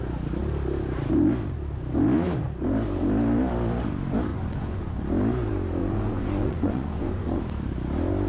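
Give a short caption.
Husqvarna FX 350 dirt bike's single-cylinder four-stroke engine revving up and down over and over under race throttle, with a few sharp knocks along the way.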